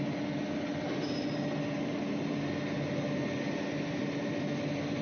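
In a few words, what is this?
cutting machine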